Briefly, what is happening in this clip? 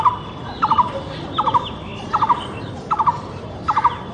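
Blue-throated barbet calling.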